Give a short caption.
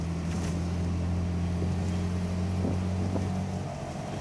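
Auto-rickshaw (tuk-tuk) engine running under way, heard from the passenger seat with wind rushing past. The engine note is steady and strong.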